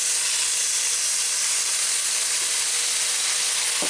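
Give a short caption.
Blended guajillo chile sauce sizzling steadily as it is poured into hot olive oil in a frying pan.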